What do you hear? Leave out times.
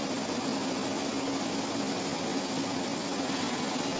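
Steady machinery din of a steel billet continuous casting plant: a constant low hum under a broad hiss, unchanging throughout.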